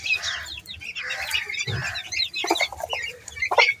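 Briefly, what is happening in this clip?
A brood of Aseel chicks peeping continuously in high, short chirps, with a hen clucking now and then among them.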